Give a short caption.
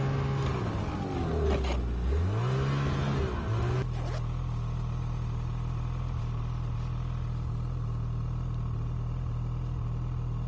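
Ski-Doo snowmobile engine revving up and down again and again as the throttle is worked through the snow.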